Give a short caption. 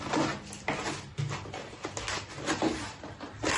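Cardboard box being cut open with a plastic box cutter: a series of short, sharp scrapes and clicks.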